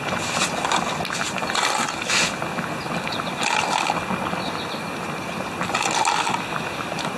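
Frozen shell-on shrimp dropped one at a time into a canteen cup of simmering rice, making several short splashes spread out over a steady hiss.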